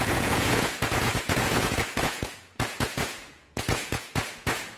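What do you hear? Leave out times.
Two bundles of mercon korek, small firecrackers, going off together.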